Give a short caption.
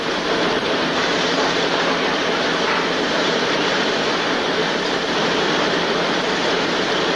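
Textile machinery running: a frame with rows of bobbins and spindles gives a loud, steady, dense whirring clatter.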